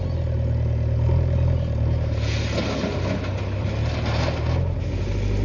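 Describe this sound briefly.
JCB 3DX backhoe loader's diesel engine running and revving as it works.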